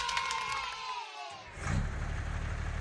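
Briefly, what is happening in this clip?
Children cheering with clapping.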